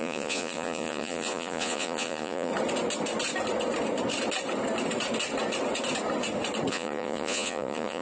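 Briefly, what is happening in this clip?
Steel spoon clattering fast and unevenly against a steel tin as jhal muri (spiced puffed rice) is tossed and mixed.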